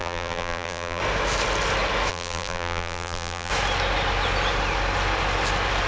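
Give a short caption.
Diesel engine of a heavy Iveco articulated truck running steadily at low revs as it crawls along with an oversized load.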